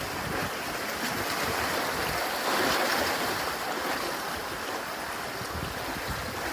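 Small ocean waves washing in over shoreline rocks, with a swell of surf about two and a half seconds in. Wind gusts rumble on the microphone.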